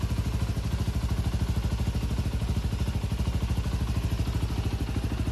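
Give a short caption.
Yamaha WR250R's 250 cc single-cylinder four-stroke engine idling steadily, through a Power Box exhaust header and Yoshimura silencer.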